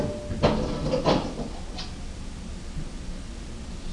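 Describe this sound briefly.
Several irregular knocks and bumps over a steady background hiss.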